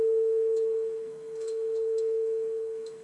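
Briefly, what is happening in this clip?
18-inch bronze locomotive bell humming on after being struck.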